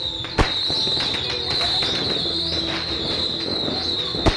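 New Year's midnight fireworks and firecrackers going off all around: a stream of cracks and pops, with sharp bangs about half a second in and near the end, over a steady wavering high-pitched tone.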